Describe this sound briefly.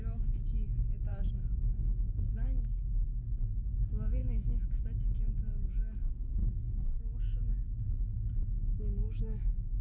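Steady low rumble of a car driving, heard from inside the cabin, with voices talking now and then over it.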